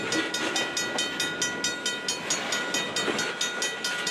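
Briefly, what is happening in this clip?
Freight train rolling past close by: a loud rumble and clatter of boxcar wheels on the rails.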